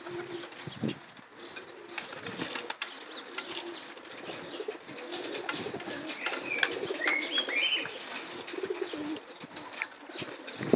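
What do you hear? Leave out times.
A flock of Pakistani domestic pigeons cooing.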